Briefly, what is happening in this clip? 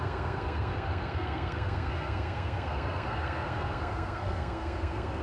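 Boeing KC-135R's four CFM56 (F108) turbofan engines running with a steady, low rumble as the tanker moves along on the ground. The sound eases off slightly as it passes out of view.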